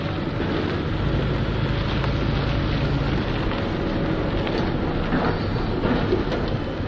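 A car driving: steady road and engine noise heard from inside the cabin, with a few faint knocks a little past the middle.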